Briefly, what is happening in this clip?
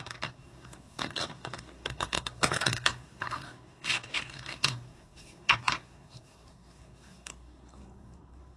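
Hard plastic straight-razor case handled and opened on a wooden board. A few separate clicks.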